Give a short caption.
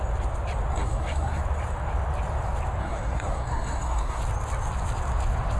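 A steady low rumble of handling noise on the handheld camera's microphone as it is carried over the grass.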